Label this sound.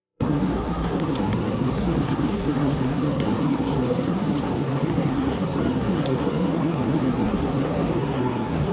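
background noise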